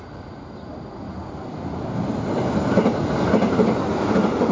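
Trains on the rails at a station platform: wheels clattering over the rail joints, growing louder from about two seconds in as a train comes close and passes.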